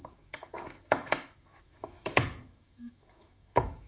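Steel inline bullet-seating die and its parts being handled at a hand arbor press: a string of short clicks, taps and knocks as the die is pulled apart and set back down on the press base, the loudest knocks about two and a half seconds in and near the end.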